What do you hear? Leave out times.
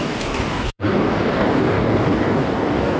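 Steady rush of water pouring through a spillway, with some wind noise on the microphone.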